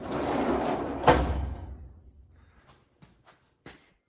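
A metal card file cabinet drawer running smoothly on freshly relubricated slides and stopping with a sharp knock about a second in, followed by a few faint clicks.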